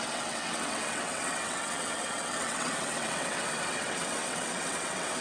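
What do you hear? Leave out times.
Crown Sumo rice combine harvester running, a dense steady engine and machinery noise.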